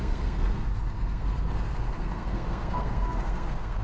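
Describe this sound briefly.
Cabin sound of a BMW 218i Active Tourer's 1.5-litre petrol engine and tyres as the car pulls away and drives at low city speed, a steady low hum and road rumble.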